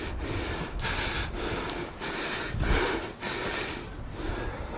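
Heavy huffing and puffing of a hiker climbing steep stairs, hard, quick breaths a little under two a second, breathed through a face mask.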